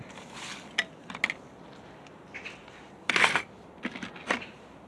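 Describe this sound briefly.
Irregular clicks and short rattles of dry cat food kibble.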